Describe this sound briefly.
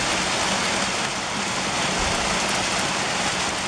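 Hail pounding a back patio.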